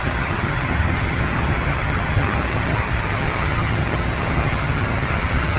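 Seljalandsfoss waterfall heard up close: a steady rushing noise of water falling into its plunge pool, with a deep rumble underneath.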